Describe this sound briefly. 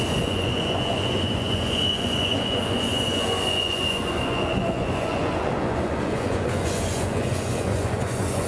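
Double-stack intermodal freight train rolling past through a curve: a steady loud rumble of steel wheels on rail.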